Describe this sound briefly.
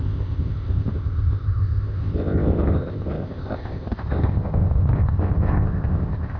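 Motor scooter being ridden: a steady low rumble of engine and road.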